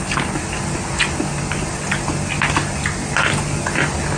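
Eating sounds at a meal: about five small sharp clicks and taps over a few seconds, over a low steady hum.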